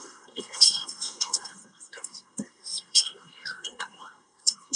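Clinking and clattering of mugs, dishes and cutlery in a crowded dining hall, with irregular sharp clinks several times a second.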